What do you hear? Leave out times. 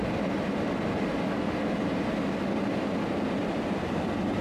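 Steady running noise of a car driven slowly, heard from inside: engine and tyre noise with no change through the stretch.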